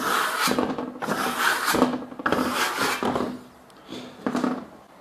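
Burnishing trowel pressed and scraped across freshly applied pink decorative plaster on a thin sample board, a series of rasping strokes, then a pause and one shorter stroke near the end. This is the burnishing stage, pressing the plaster smooth.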